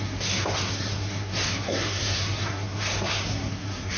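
Soft footsteps, about one a second, with the rustle of the camera being handled, over a steady low hum.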